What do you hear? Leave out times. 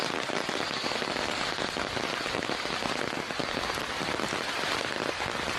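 Steady rain falling on leafy forest trees and a wet wooden boardwalk: a dense, even patter of countless drops.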